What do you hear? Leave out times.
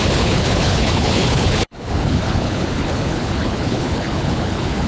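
Sunwapta Falls and the rapids of the Sunwapta River: a steady loud rush of white water.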